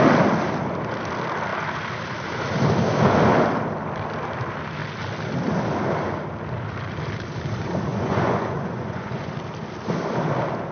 Medveja, Medveja, waves@beach
waves washing the beach in Winter time.